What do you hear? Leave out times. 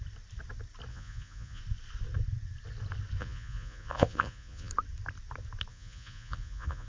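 Water sloshing and lapping against a camera held at the surface, a steady low rumble with many scattered small splashes and drips.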